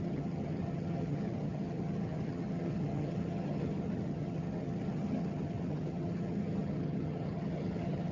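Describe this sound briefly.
Seaplane engine and propeller running steadily in flight, heard from inside the cabin: a loud, even low hum that holds one pitch.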